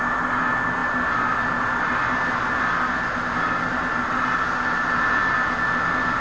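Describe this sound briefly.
Steady mechanical hum with a few held tones from model trains running on the layout, with no breaks or changes in level.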